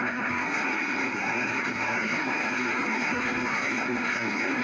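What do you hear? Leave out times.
Multiple rocket launcher firing a salvo: a loud, steady rushing roar of rockets leaving the tubes, with no separate blasts standing out.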